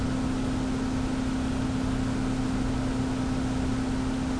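Steady hiss with a constant low-pitched hum underneath, unchanging throughout; no distinct screwdriver or handling sounds stand out.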